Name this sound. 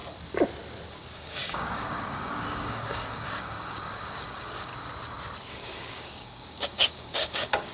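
spray can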